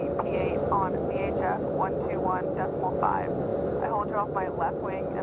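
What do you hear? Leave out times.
Steady cabin noise of a US Navy P-8A Poseidon jet in flight, engine and airflow noise with a constant hum, under a woman pilot speaking in English over her headset microphone.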